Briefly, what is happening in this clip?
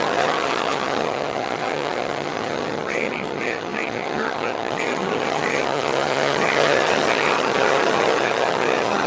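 Several dirt-track stock cars racing on a clay oval, their engines a continuous loud mix. Pitch glides up and down and the loudness swells and fades as cars pass and work through the corners.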